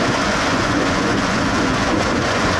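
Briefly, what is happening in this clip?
Heavy downpour drumming steadily on a car's roof and windshield, heard from inside the moving car.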